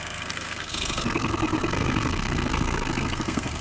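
VW 2.0T FSI (EA113) four-cylinder engine idling. About a second in, the oil filler cap comes off with a short hiss of air, and the idle turns louder and rough, stumbling and hesitating: unmetered air is entering through the open filler past the mass airflow sensor. The cap comes off easily, with little vacuum holding it, a sign that the new PCV valve is working.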